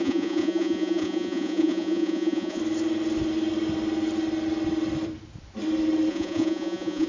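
Electric ATV winch motor running with a steady hum while lowering a 205-pound aluminum boat off a truck rack. It stops briefly about five and a half seconds in, runs again, then cuts off near the end.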